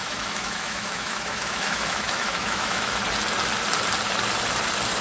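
Bilimbi achar sizzling and bubbling in mustard oil in a frying pan: a steady frying crackle with faint pops. The oil has separated out as the last of the fruit's water cooks off.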